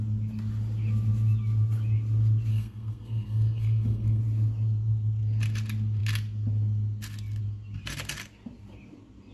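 A steady low hum, then four sharp clicks over about two and a half seconds, the last one longer. The clicks are a Nikon Z9 camera body knocking on a nail held in a bench vise.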